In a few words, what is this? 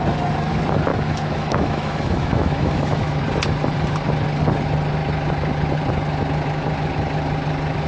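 forklift engine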